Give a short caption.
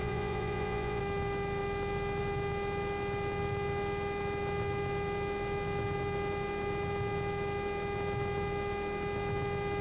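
A steady electrical hum on the cockpit audio: one constant buzzing pitch with a ladder of overtones, unchanging throughout, with only a faint low rumble beneath it.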